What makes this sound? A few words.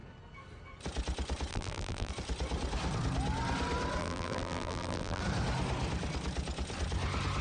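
gunfire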